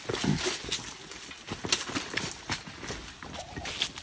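Footsteps scuffing and knocking on stones, with leaves and branches rustling and snapping, as several people push their way down through dense bushes; irregular, uneven knocks.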